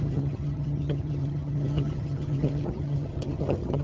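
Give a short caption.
Fishing boat's engine running steadily with a constant low hum, over frequent knocks and clatter.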